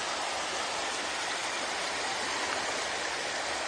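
A creek in flood after heavy rain, its fast, turbulent water rushing steadily without a break.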